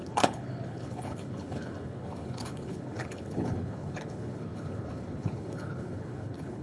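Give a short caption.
German Shepherd chewing raw chicken feet, with scattered sharp crunches of bone.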